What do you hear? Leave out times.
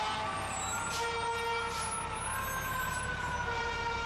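Fire engine siren wailing.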